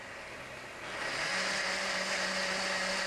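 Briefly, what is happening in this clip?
Countertop blender running as it purées pears, tofu and water into a thick smoothie.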